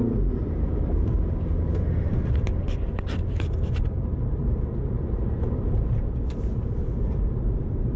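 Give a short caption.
Mini Cooper S (F56) 2.0-litre turbocharged four-cylinder, fitted with an aFe Magnum Force Stage-2 cold air intake running without its cover, heard from inside the cabin while driving.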